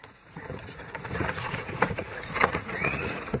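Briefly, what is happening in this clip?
Handling noise of a pleated cabin air filter and its plastic housing being pushed and shifted by hand: scattered clicks, taps and rustling.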